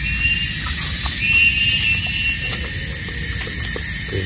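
Jungle insects droning steadily at a high pitch. A clearer call rises in pitch and fades two or three times over the drone.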